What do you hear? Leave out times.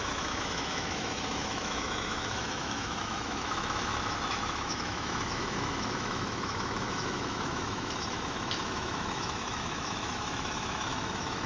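Diesel engine of a semi-truck tractor running steadily at low revs while it moves slowly with an oversize load, with a few short sharp clicks over it.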